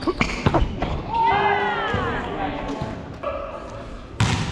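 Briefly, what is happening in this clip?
Indoor volleyball rally.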